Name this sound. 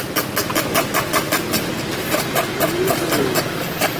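monkey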